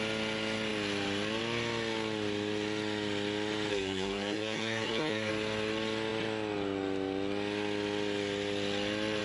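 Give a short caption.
A small petrol engine running continuously, its pitch rising and falling smoothly again and again as the throttle and load change.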